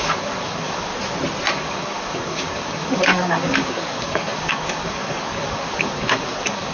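Scattered sharp clicks and clinks of a kitchen utensil against a metal pan as raw chicken feet are moved around in it, about six or seven irregular knocks over a faint steady background.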